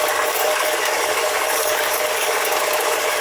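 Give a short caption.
Steady noise of a commercial wok range and its exhaust hood running, with a constant hum. Over it come scattered scrapes and clinks of a wok being scrubbed by hand.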